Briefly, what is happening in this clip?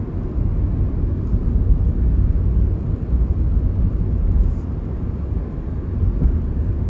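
Car driving along, heard from inside the cabin.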